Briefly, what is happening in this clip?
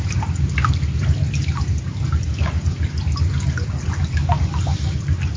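Rain falling on a fish pond's surface, the drops landing as scattered, irregular drips over a steady low rumble.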